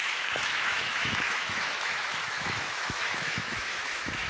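Audience applauding: dense, even clapping that starts at once and eases slightly near the end.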